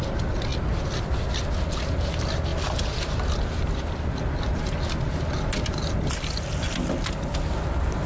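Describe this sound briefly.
Steady low rumble of a small fishing boat at sea, with scattered light knocks and scrapes as halibut are cut and handled on the metal cleaning table.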